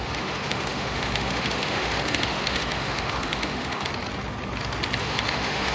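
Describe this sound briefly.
LEGO train rolling steadily on plastic LEGO track, its plastic wheels making a dense patter of small clicks over a low hum.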